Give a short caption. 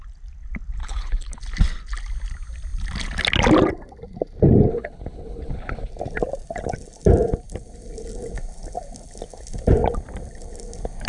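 Water gurgling and sloshing, with irregular sharp clicks and knocks throughout and a faint hiss at times.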